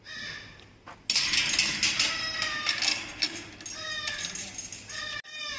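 Goats bleating several times in short, high-pitched calls. A loud rush of noise starts suddenly about a second in, lasts about three seconds, and the calls carry on through it.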